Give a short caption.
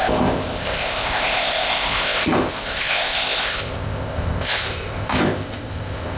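Commercial dish-room washing.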